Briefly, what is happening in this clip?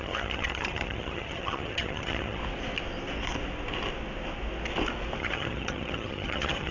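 Crunching and chewing of crispy chicharon pork-rind snacks, with scattered crackles.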